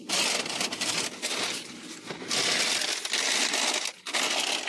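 Paper takeout bag rustling and crinkling as food is dug out of it, in three long stretches with brief breaks between.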